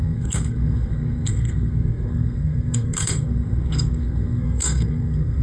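Silver rounds being handled: about six short, sharp clicks and taps at uneven intervals, over a steady low hum.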